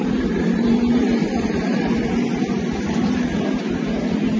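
Steady outdoor background noise: an even rush with a constant low hum and an uneven rumble underneath.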